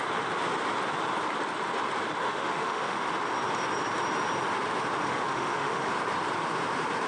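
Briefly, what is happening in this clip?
Bow Falls: river water pouring over the falls in a steady, even rush with no breaks.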